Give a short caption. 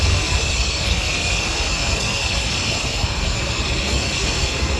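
Steady outdoor background noise of the surrounding city: a low rumble with an even hiss.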